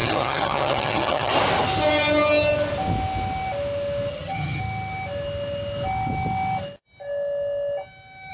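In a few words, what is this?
level-crossing alarm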